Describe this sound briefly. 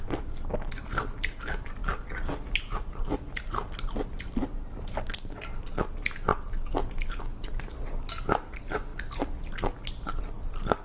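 A person chewing crunchy food close to a clip-on microphone: dense, irregular crunching and popping clicks with wet mouth sounds, continuing without pause.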